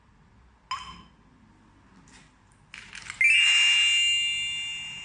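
Daytech TA03 alarm control panel giving a short beep about a second in, then after a few faint clicks a loud ringing chime that fades away over about two seconds, the panel's tone as an RFID key tag is added.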